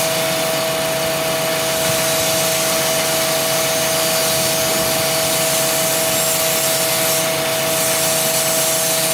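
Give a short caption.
Machinery running steadily: an even drone with a constant high whine, and short bursts of hiss now and then.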